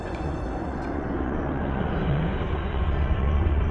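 A car engine running as the vehicle drives up, a steady rumble growing slightly louder.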